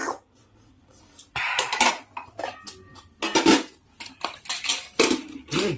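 Metal ladle and spoon clinking and scraping against bowls and plates in several short bursts of clatter, some with a brief ring.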